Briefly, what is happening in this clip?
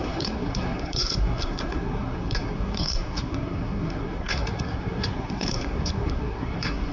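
Poker chips clicking against each other as a player fiddles with a stack.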